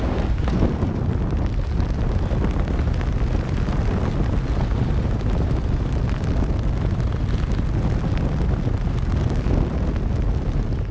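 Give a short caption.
Strong wind rushing over a camera microphone during a parachute descent under an open canopy.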